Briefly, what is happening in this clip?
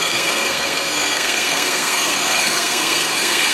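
Turning tool cutting the face of a spinning maple platter on a wood lathe: a rough scraping noise over the lathe's steady running.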